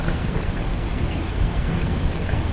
very small rivulet birds
Trickling drops in a rivulet (very small brook)on a meadow, with some birds in the distance. Recorded on Zoom H2 in the south of sweden.